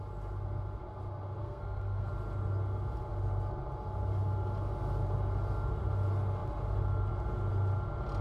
Brooklyn, NY, USA - NYC Ferry, Rockaway Beach to Manhattan
Drone sound of NYC Ferry's engine.
Zoom h6 + contact mic
NYC, New York, USA, 12 July